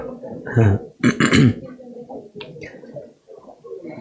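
A man's voice: a short "haan" about a second in, then a louder brief vocal sound, followed by faint low rustling.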